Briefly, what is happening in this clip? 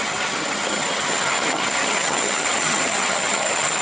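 Train Jaune's vintage Z 100 electric railcars rolling slowly into the station on the neighbouring track: a steady rumble and rattle of wheels and running gear that swells as the cars come alongside.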